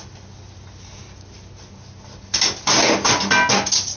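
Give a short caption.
Metal parts and hand tools clinking and knocking as a dirt bike is taken apart on a workbench, over a steady low hum.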